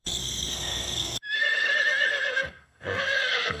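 Horse whinnying twice, each a wavering, quavering call of about a second, after a short hissing noise at the start.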